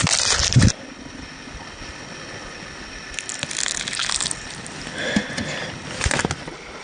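Dry rolled oats poured from a bag into a collapsible plastic bowl, a dense crackling patter that stops abruptly about half a second in. Then water poured from a pot onto the oats in the bowl, a quieter trickle in the middle, with a couple of clicks near the end.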